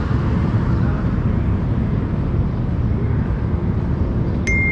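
Steady traffic rumble of a busy city street. Near the end a loud, high-pitched steady tone starts suddenly and holds.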